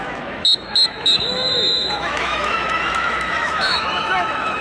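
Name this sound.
whistle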